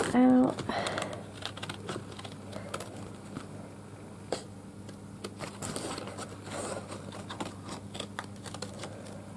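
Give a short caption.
Small craft scissors snipping and cutting through thin white card, with the card rustling as it is handled and turned, and a quick run of snips late on.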